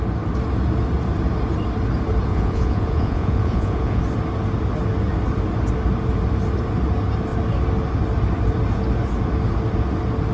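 Cabin noise of an Airbus A220-300 taxiing: its Pratt & Whitney PW1500G geared turbofans at idle over a steady low rumble, with a steady hum running through it.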